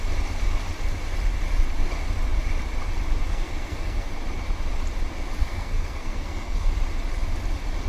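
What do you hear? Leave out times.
Rushing whitewater of river rapids around a kayak, a steady hiss, with a fluttering low rumble of wind buffeting the microphone.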